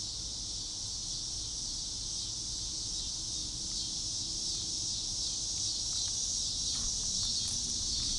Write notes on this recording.
Cicada noises in the backyard of my parents’ house over Labor Day weekend. At 1:14 I say “it’s humid out.”